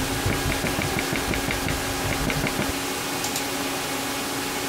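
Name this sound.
stick on palette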